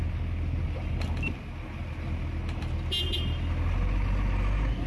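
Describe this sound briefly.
Mercedes-Benz Unimog truck's diesel engine running low and steady as it drives slowly through floodwater.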